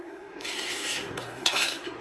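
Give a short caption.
An air plasma torch on a CNC table cutting a shape out of steel plate.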